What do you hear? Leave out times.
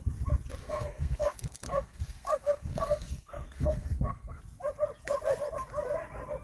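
Short animal calls repeated many times, often in quick runs, over an uneven low rumble.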